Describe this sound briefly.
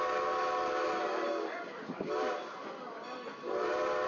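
Steam locomotive whistle blowing the grade-crossing signal: long, long, short.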